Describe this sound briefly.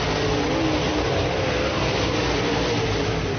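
A pack of dirt modified race cars racing around a dirt oval, a loud, continuous engine din whose pitches rise and fall as the cars go through the turns and down the straights.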